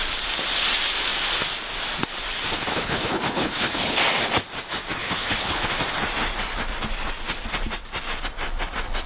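Three whirling strobe-ball fireworks burning on asphalt, giving a steady hiss with crackling pops that become a dense, fast run in the second half.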